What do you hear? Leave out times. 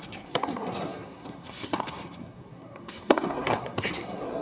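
Tennis rally on a hard court.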